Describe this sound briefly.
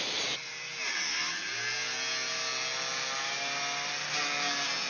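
Angle grinder with a cut-off wheel cutting through rusted sheet steel of a pickup bed. The motor's pitch sags and recovers as the wheel bites in.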